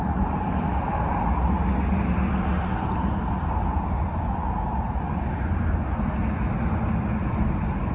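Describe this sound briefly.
Steady low vehicle rumble heard inside a car cabin.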